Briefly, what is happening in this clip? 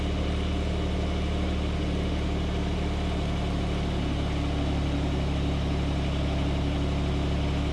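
Kubota U17-3 mini excavator's three-cylinder diesel engine idling steadily.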